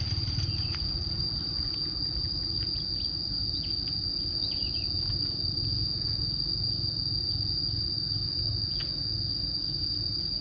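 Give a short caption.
Insects droning in one steady, unbroken high-pitched tone.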